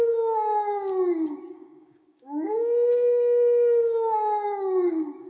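A dog howling twice close by: two long howls, each rising quickly, holding a steady pitch and sliding down at the end.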